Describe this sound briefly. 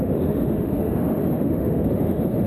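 Wind rushing over the camera microphone in flight under a tandem paraglider.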